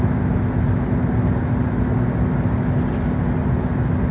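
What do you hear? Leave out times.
Cabin noise inside an Airbus A380 taxiing: its Rolls-Royce Trent 900 engines running steadily at low taxi thrust under a constant hum with one steady low tone.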